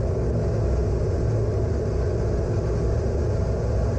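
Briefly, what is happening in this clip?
Steady, unchanging cockpit drone of an A-10 Thunderbolt II: its twin GE TF34 turbofan engines and airflow noise, heard from inside the cockpit.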